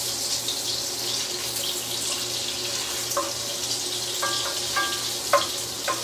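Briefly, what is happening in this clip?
Garlic frying in melted butter and oil in a pan: a steady sizzling hiss.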